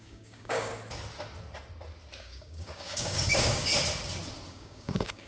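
German Shepherd chewing and crunching a raw chicken drumstick bone in irregular bursts, loudest in the middle, with one sharp knock near the end.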